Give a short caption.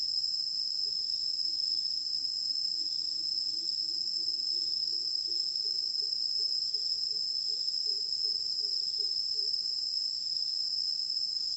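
Dense chorus of insects making a loud, steady, high-pitched drone that never lets up.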